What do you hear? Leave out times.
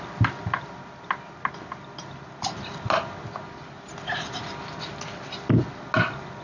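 Cardboard trading-card boxes and a stack of cards being handled and set down on a tabletop: a scatter of light taps and knocks.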